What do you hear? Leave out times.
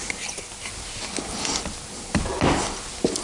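400-grit sandpaper rubbed in quick, faint strokes over a guitar bridge pin held in a wooden block, to smooth the freshly filed bevel.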